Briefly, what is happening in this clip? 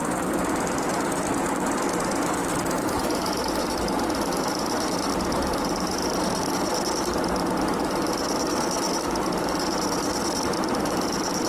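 E-Xtreme cordless endodontic motor driving a reciprocating file in reciprocating mode (150°/30°), cutting gutta-percha out of a compacted root canal: a steady small-motor whir.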